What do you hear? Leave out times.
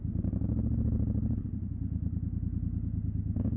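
Triumph Scrambler 1200 XC's parallel-twin engine running at low speed close to the microphone, with four short blips of throttle spread through, otherwise running steadily at low revs.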